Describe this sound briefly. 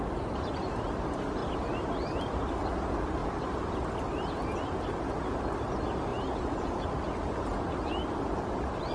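Steady outdoor background rumble.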